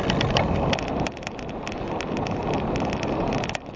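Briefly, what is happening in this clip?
Road bike in motion: wind rushing over the handlebar-mounted camera's microphone together with tyre and road noise, with scattered small clicks.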